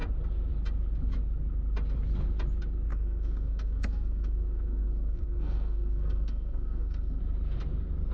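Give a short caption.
A ute's engine and road rumble heard inside the cab while driving, a steady low drone with a faint hum. Short sharp ticks and taps are scattered through it.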